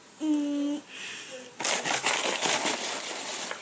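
A short hummed "mm" from a person, then about two seconds of quick, irregular clicking and rustling close to the microphone.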